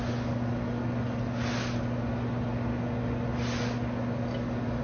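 PETKIT Pura X self-cleaning litter box running its cleaning cycle: a steady motor hum as the drum turns and pushes the litter through. Two brief hissing swishes come about two and four seconds in.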